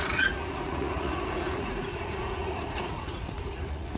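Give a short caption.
Shopping cart rolling along a store aisle: a steady hum over a low rumble.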